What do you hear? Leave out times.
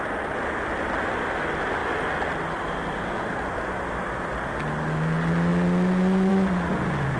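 Steady rushing wind and road noise on the microphone of a camera moving along a city street, with car traffic.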